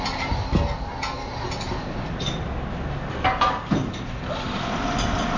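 Machine-shop noise: machinery running steadily, with sharp metallic clinks and knocks from cast-iron parts, one about a second in and a few more near the middle.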